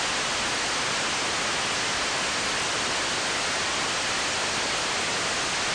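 A 75-tonne-class kerosene–liquid-oxygen rocket engine firing on a test stand, a very loud, steady rushing noise of the exhaust with nothing else heard. The sound fades out in the last half second.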